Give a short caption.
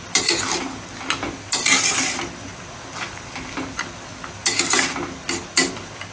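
Metal spatula scraping and clinking irregularly against a metal kadai while stirring bottle gourd and lentil dumplings (bori) simmering in milk.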